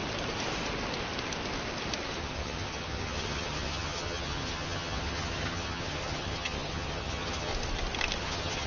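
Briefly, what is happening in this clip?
Rain falling steadily.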